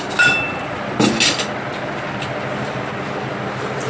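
Metal serving tongs clinking against ceramic plates and bowls: a handful of sharp clinks in the first second and a half, one with a short ring, over a steady background hiss.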